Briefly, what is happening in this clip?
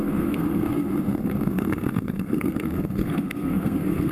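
A low, steady rumble of riding noise from a mountain bike rolling along a gravel road, with wind on the microphone.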